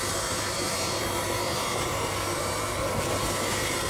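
Electric stand mixer running steadily on its lowest speed, its beater working a dry, crumbly pastry dough of butter, sugar and flour. A steady motor hum that gets slightly louder toward the end.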